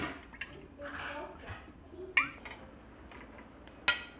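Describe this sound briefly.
Metal kitchenware clinking: metal tongs tapping a wire baking rack and tray in a handful of sharp clinks.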